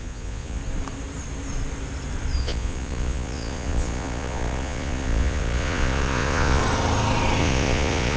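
Outdoor background: a steady low rumble, with a vehicle's noise swelling from about six seconds in, and a few short, high bird chirps in the first half.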